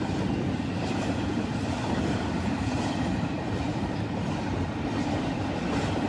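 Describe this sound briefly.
Union Pacific double-stack intermodal train's well cars rolling steadily past, a continuous sound of steel wheels clicking and clattering on the rails.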